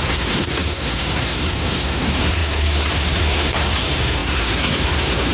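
Squash blossoms and sliced onions sizzling steadily in hot oil in a frying pan.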